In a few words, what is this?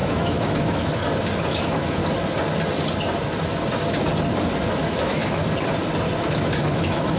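windmill machinery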